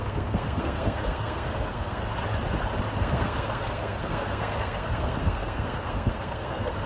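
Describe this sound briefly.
River water rushing and splashing past a paddle steamer under way, a steady wash with a deep rumble beneath it and wind buffeting the microphone.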